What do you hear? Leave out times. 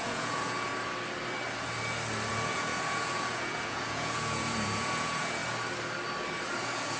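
Lubluelu 202 cordless stick vacuum running on its maximum setting, a steady rush of air with a high motor whine, as its motorised brush head is pushed back and forth over a rug.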